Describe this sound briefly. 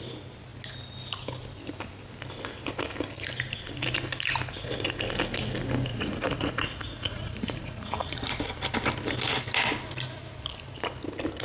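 Close-miked eating: wet chewing and mouth sounds with crunchy bites of finger millet dhido and spicy potato curry, over a dense run of small clicks and smacks.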